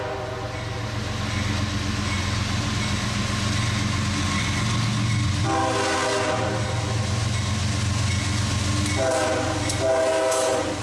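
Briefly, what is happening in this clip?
Three CSX diesel locomotives leading a freight train close by, their engines running with a steady low rumble while the lead unit's multi-chime air horn sounds four blasts.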